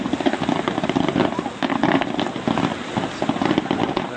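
Fireworks going off in a dense barrage: continuous rapid crackling and popping, with a few sharper bangs standing out through it.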